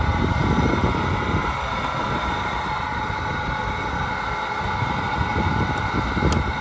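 The donor car's engine idling steadily, with a steady high whine over it from its noisy pulley and power steering pump.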